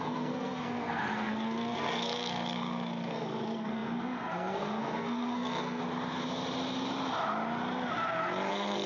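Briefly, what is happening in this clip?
Ford Mustang drift car sliding under power: the engine revs hard.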